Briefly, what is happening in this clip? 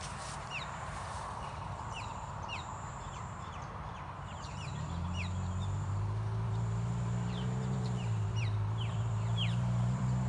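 Birds chirping in many short calls, over a high steady whine that comes and goes.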